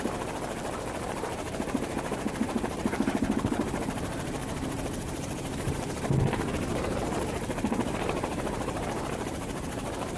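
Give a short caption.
Helicopter engine and rotor running in flight, heard from inside the cabin: a steady low drone that swells louder several times.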